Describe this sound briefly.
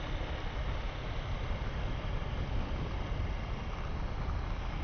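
Motorcycle on the move: a steady mix of engine, road and wind noise with no change in pace.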